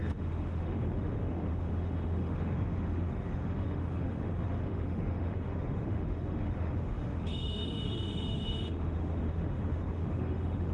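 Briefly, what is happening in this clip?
Motorcycle engine running at a steady cruising speed, with wind noise on the handlebar-mounted microphone.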